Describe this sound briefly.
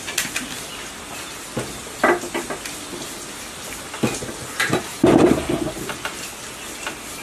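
Scattered knocks and clicks from handling a generator's cast-metal stator housing with its copper windings on a wooden workbench.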